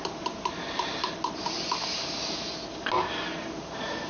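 Light metallic ticking, about five taps a second for two seconds, as a small metal sieve is tapped to shake powdered sugar through it, then a single louder metallic clink about three seconds in.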